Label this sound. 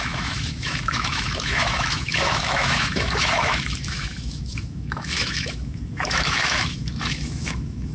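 water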